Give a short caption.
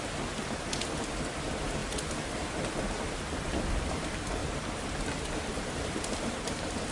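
Steady rain falling on hard surfaces, with scattered sharp drip clicks standing out.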